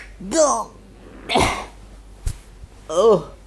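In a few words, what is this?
sneeze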